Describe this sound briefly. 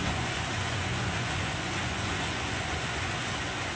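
Steady rain falling on the broad leaves of banana plants, an even hiss that does not let up.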